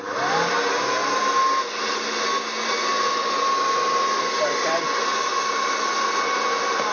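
Hoover Dustette Model 100 hand vacuum's brushed motor on a bench test run, switched on at the mains. It spins up with a rising whine, runs steadily with a whirring rush of air, then is switched off near the end and winds down.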